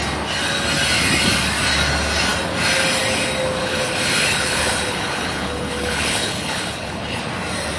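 Double-stack intermodal container train rolling past: a steady rush of steel wheels on rail that swells and eases about once a second as the cars go by. A thin wheel squeal is held from about half a second in until past the middle.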